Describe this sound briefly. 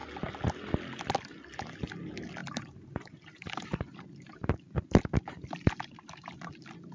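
A dry, chalky lump crumbled and crushed by hand over a basin of muddy water: irregular crunching and crackling.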